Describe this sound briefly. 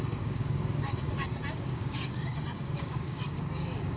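Oil sizzling in a large wok of deep-frying battered chicken as a wire strainer stirs it. A steady low traffic rumble and background voices run throughout.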